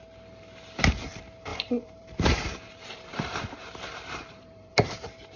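Handling noises at a kitchen counter: a sharp knock about a second in and another about four and a half seconds in, and a burst of rustling and clatter around two and a half seconds in. Under them runs a faint steady hum.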